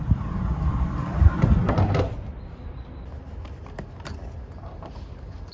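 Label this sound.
bedding, bird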